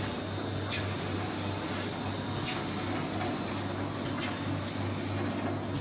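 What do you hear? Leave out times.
UV coating machine with an automatic sheet feeder running: a steady low motor hum.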